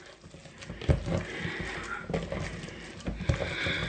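Hands kneading a raw minced-meat mixture in a bowl: irregular wet squelching with soft thuds as the mince is squeezed and pressed.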